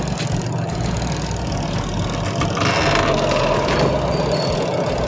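Repaired spin-dryer motor of a Haier twin-tub washing machine running with a steady hum. A short rush of noise comes about two and a half seconds in.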